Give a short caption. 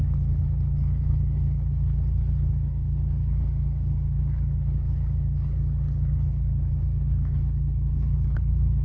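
Honda Civic Si's 2.4-litre K24 four-cylinder, fitted with a catless downpipe and a Yonaka 3-inch exhaust, heard from inside the cabin under way.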